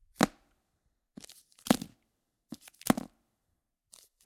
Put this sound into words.
candy bar drop
Picking up a dropping a snickers candy bar onto a wooden surface a bunch of times.